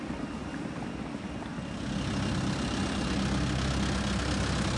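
Hyundai minibus engine idling steadily. It grows louder about one and a half seconds in as it is approached, over the rattle of suitcase wheels rolling on paving stones.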